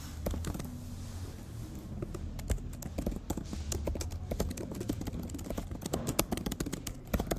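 Typing on a computer keyboard: a quick, uneven run of key clicks with short pauses between words.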